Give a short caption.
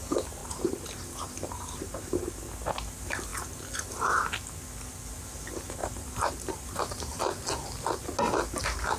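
Close-up crunching and chewing of crisp fried pastry, with scattered small crackles as pieces are broken off and bitten.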